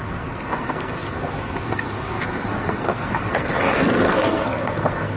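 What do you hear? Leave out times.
Rolling noise of a bicycle riding along a paved path, over a steady low hum.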